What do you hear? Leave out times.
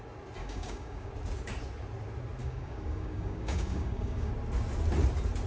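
Bus heard from on board.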